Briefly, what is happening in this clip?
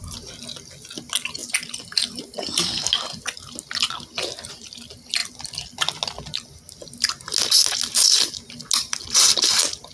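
Close-up eating of a buttery seafood boil: wet chewing and smacking, with small crackles of crawfish shells being peeled by hand.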